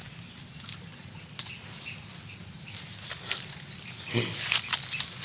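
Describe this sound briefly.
Water sloshing and nipa palm fronds rustling as someone wades through a flooded mangrove swamp.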